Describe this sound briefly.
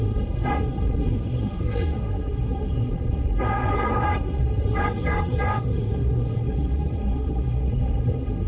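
Vehicle horns honking repeatedly in busy street traffic: about ten toots, mostly short, some in quick runs of two or three and one longer blast, over a steady low engine and traffic rumble.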